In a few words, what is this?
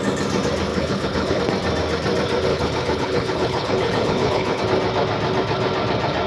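engine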